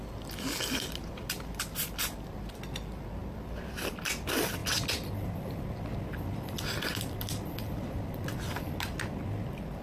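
Cooked crab shells being cracked and pulled apart by hand, with sharp clicks and snaps throughout and a few louder crunches about four to five seconds in and again around seven seconds.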